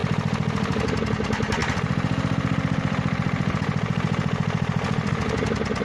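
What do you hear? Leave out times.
Ride-on lawn mower's petrol engine running on diesel fuel.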